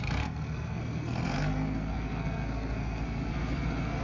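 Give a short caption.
Diesel tractor engines of a Ford 3000 and a Sonalika RX 60 running hard in a tug-of-war pull.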